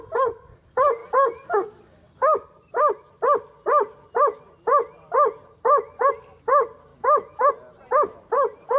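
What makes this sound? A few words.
dog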